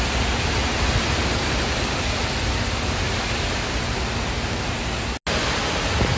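Strong wind rushing through a large leafy tree and buffeting the microphone: a steady, dense rushing noise with a heavy low rumble. The sound cuts out for an instant about two-thirds of the way through.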